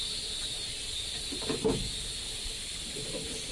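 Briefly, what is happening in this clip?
Steady high-pitched hiss of an insect chorus.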